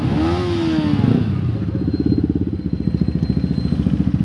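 Motorcycle engines close by. About a second in, one engine's note rises and falls with a rev, then a bike idles with a rapid, even thumping beat as the bikes pull up and stop.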